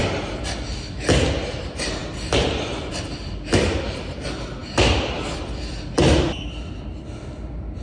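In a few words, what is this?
jump landings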